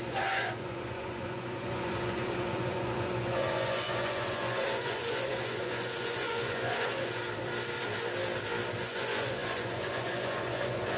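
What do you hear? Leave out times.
Small lathe running with a steady motor hum while a hand-held turning tool cuts the spinning resin pen blank, giving an uneven scraping and rasping noise.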